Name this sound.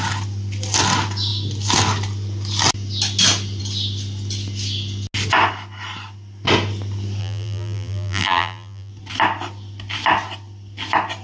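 knife chopping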